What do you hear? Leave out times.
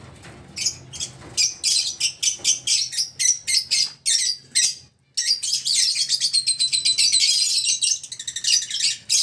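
Birds chirping and chattering in fast, high-pitched runs, with a few gliding calls.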